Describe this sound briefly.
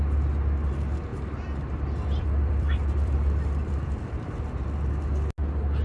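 Steady low drone of an airliner cabin in flight.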